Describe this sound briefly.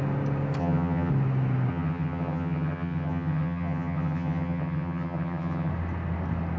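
Honda CR-Z's engine, fitted with an aftermarket exhaust tip and a K&N intake, heard from inside the cabin while cruising at highway speed over steady tyre and road noise.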